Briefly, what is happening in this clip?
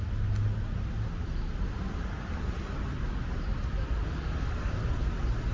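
City street traffic: a steady low rumble of cars passing.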